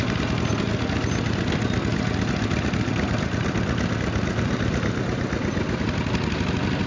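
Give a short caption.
Two-wheel walking tractor's single-cylinder diesel engine running steadily under load as it pulls a disc plough through wet, cloddy paddy soil, with a fast, even beat of firing strokes.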